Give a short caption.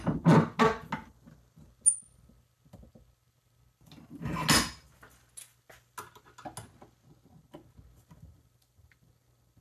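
Irregular metal clicks, knocks and clanks from a bench vise and hand tools as a folding knife is clamped in the jaws and the vise handle is turned.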